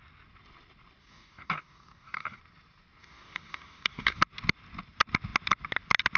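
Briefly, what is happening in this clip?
A snowboard sliding and carving down a hard-packed, groomed slope, picked up close by a camera on the rider: the board scraping over the snow with a low rumble and a rapid chatter of sharp clicks and knocks.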